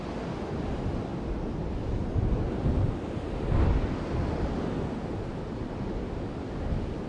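Wind rushing over the microphone above the sound of ocean surf breaking against the cliff below, with a brief louder rush about three and a half seconds in.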